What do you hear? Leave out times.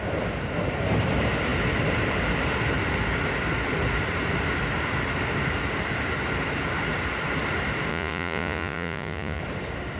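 Keikyu New 1000 series electric train running at speed: steady rumble of wheels on track, with several steady high tones above it from its Siemens IGBT VVVF inverter traction equipment.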